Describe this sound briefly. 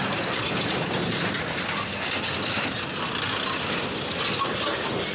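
Loaded lorries passing close by on a rough dirt road: diesel engines running and the bodies and loads rattling.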